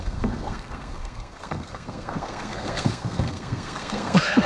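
Canoe paddles stroking and splashing in river water, with wind rumbling on the microphone. A voice is heard briefly near the end.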